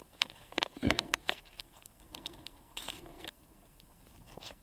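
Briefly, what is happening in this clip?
A paper deer tag being crinkled, folded and notched with a knife blade.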